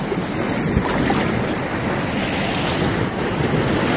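Sea surf washing and breaking over a rocky shoreline, with wind buffeting the microphone. There is one short tap about a second in.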